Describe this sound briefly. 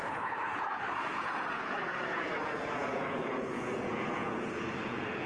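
Military jet engine roar from a fast, low display pass overhead.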